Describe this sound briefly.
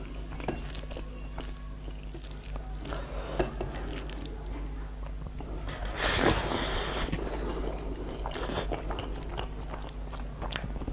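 Close-miked eating sounds from a meal of rice and egg curry eaten by hand: chewing and wet mouth smacks among many small clicks, with fingers squelching rice and curry together in a metal plate.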